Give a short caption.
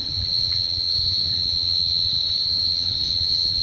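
Crickets trilling in a steady, unbroken chorus.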